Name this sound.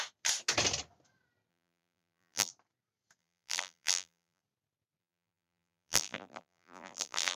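airsoft rifle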